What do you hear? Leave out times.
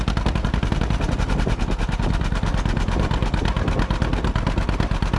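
1952 John Deere B's two-cylinder engine running, its exhaust firing in a rapid, even string of pops close to the microphone.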